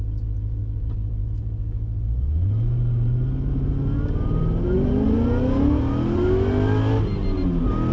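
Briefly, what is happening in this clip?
Supercharged 6.0-litre LS2 V8 of a 2006 Pontiac GTO with a Magnuson TVS2300 blower, heard from inside the cabin. It cruises steadily.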